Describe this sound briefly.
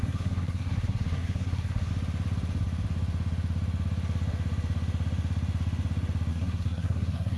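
Engine of a Hymek-style miniature railway locomotive running steadily with a low drone while the train is under way.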